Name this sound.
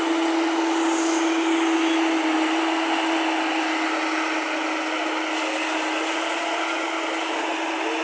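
excavator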